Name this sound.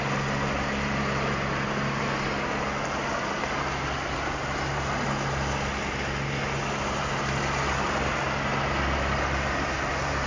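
outboard motor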